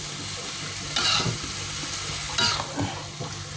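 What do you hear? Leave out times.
Metal spatula stirring and scraping a bitter melon, egg and anchovy stir-fry in a metal wok.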